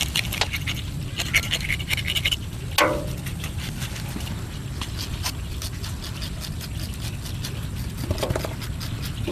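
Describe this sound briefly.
Hands rubbing and scraping a water snake's skin in a basin.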